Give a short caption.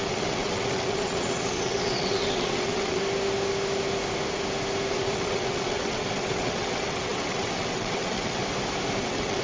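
Freedom Machine Tool Patriot CNC router running with its dust extraction drawing air: a steady rushing machine noise over a low steady hum.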